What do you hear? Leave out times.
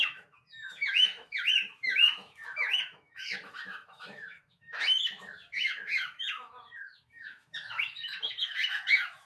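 A small flock of cockatiels chirping and calling without a break.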